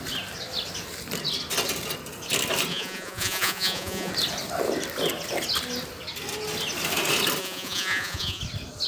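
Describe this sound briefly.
A wet cloth sloshed in a tub of soapy detergent water and scrubbed over a solar panel's glass, in irregular wiping strokes with splashes and drips.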